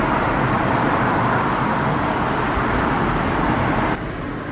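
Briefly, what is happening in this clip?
Steady background noise with a low hum, like distant road traffic.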